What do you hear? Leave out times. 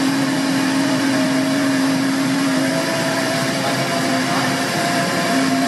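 Ferry Salish Eagle's engines and deck machinery running as the ship pulls away from its berth.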